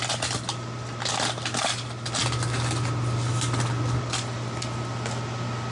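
A Panini Prizm basketball card pack being torn open and its cards handled: a scatter of small crinkles and clicks.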